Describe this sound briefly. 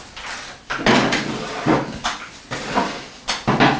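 A chair being moved and set down.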